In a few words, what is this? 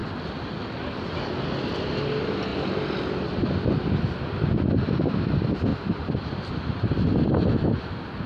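wind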